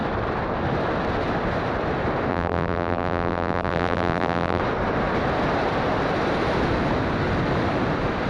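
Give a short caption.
Steady rushing noise of wind on a body-worn microphone mixed with tyres rolling over a rough forest trail during a mountain-bike ride.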